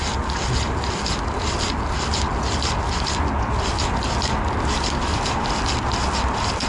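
Fly line being drawn in by hand in a slow twitching retrieve, rasping through the fingers in short scratchy strokes about four times a second, over a low steady rumble.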